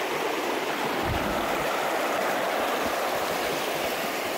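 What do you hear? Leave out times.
Steady rushing of flowing water from a stream.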